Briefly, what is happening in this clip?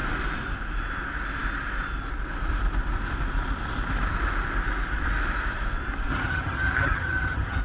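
Airflow rushing and buffeting over the microphone of a paraglider pilot's camera in flight, a steady rumble that swells and eases with gusts. A few faint series of short beeps sound now and then.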